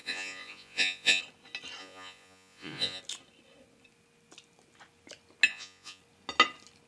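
Metal fork tapping, clinking and scraping against a plate while picking at fried chicken, in irregular short clicks with pauses between.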